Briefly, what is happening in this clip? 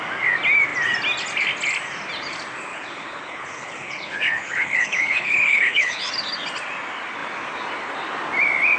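Songbirds singing at dawn: short chirping phrases come again and again, sometimes overlapping.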